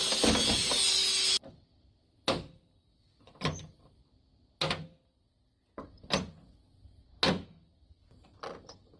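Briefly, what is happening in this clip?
Power drill running steadily, drilling a hole through the Jeep Wrangler JK's fender for the snorkel mount.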